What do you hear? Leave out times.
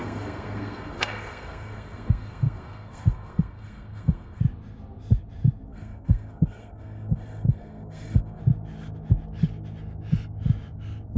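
A heartbeat-like rhythm of paired low thumps, about 85 pairs a minute, over a steady low hum.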